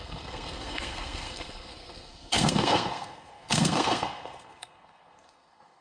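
Two shotgun shots a little over a second apart, each followed by a long rolling echo that dies away within about a second.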